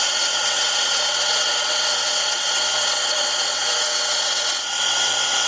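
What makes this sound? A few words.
bench grinder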